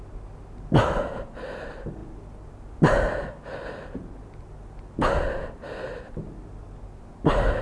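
A man breathing hard with effort through dumbbell reverse lunges. Each rep brings a strong, sharp breath followed by a softer one, four times, about every two seconds.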